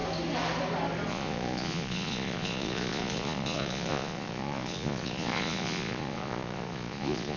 The Home Depot Emeryville 3.
The Home Depot Emeryville